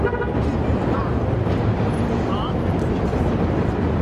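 City street traffic noise with a short car horn toot just after the start.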